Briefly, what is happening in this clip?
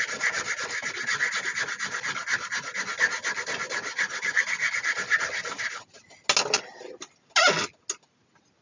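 Quick back-and-forth scraping strokes of a hand tool shaping an ash axe handle, rubbing the wood down, in long runs with short pauses.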